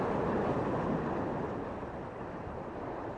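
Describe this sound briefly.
Wind rushing across the microphone over sea waves washing against a breakwater.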